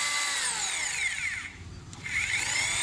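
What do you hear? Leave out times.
Bosch GBH 2-26 DRE SDS-plus rotary hammer running free in its plain rotary drilling mode, with no hammer action and no load.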